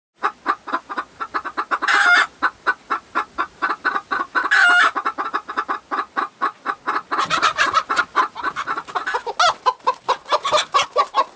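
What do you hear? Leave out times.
Domestic hens clucking in quick runs of rapid clucks, broken by a few louder, higher squawks.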